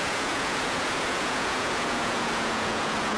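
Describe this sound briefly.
Loud wind roar on an onboard camera's microphone at track speed.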